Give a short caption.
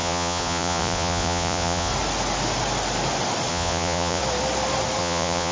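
Steady rush of a waterfall plunging into a rock pool: a dense, even hiss of falling water. A faint, slow tune of single held notes that step up and down sits underneath it.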